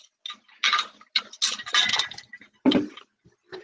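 Irregular clinking and clattering, a string of sharp knocks densest in the first half, with the loudest knock about three seconds in and one more near the end.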